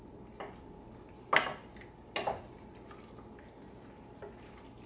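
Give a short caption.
A wooden spoon stirs a thickening stew in a stainless steel pot, giving scattered light knocks against the pot.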